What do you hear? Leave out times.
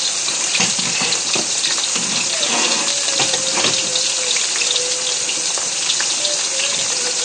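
Chicken breast strips frying in hot oil in a wok.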